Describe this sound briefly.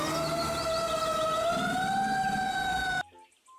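Fire truck siren wailing over the truck's engine rumble.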